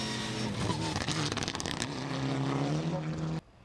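Mitsubishi Lancer Evolution X rally car's turbocharged four-cylinder engine revving hard on a dirt stage. There is a quick run of cracks about a second in. The pitch drops at a gear change about two seconds in and then climbs again. The engine sound cuts off abruptly shortly before the end.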